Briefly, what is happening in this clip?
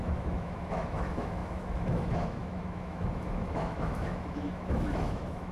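Running noise of an RA2 diesel railbus heard from inside: a steady engine drone under the rumble and irregular knocks of the wheels on the rails.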